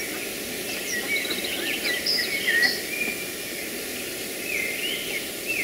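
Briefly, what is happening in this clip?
Small songbirds calling and singing in a spring forest: many short chirps and phrases over a faint steady hiss.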